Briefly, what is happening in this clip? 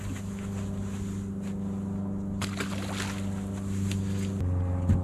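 Bow-mounted electric trolling motor humming steadily.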